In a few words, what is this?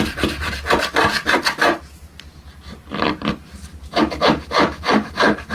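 scratch stylus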